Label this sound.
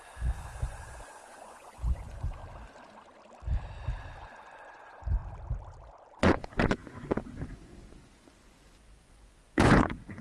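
underwater sound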